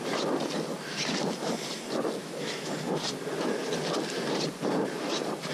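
Footsteps on a soft, muddy dirt trail, about two steps a second, over a steady hiss.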